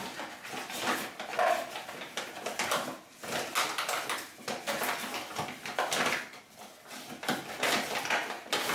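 Plastic bag of dry powder rustling and crinkling in irregular bursts as a hand works inside it, scooping and tipping the powder in a bucket.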